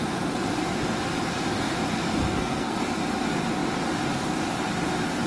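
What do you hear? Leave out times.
Soap dispenser pumped with a couple of clicks.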